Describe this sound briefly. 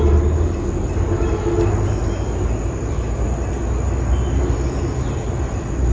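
Outdoor ambience.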